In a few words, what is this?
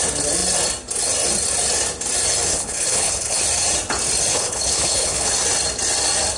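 chain hoist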